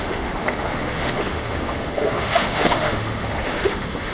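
Shallow water trickling in a small drainage ditch, with a few small splashes and knocks about two seconds in.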